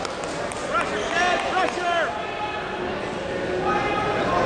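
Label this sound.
whistle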